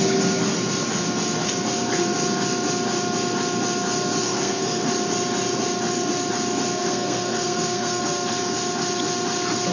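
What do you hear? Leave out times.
Automatic car wash working over a car, heard from inside it: water and foam spraying and cloth brush curtains rubbing across the body, a steady hiss with a few faint steady machine tones.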